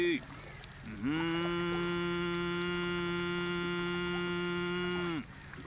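A singer holding long sung notes: one ends with a falling pitch just after the start, and after a short pause another slides up about a second in, is held steady for about four seconds and drops away near the end.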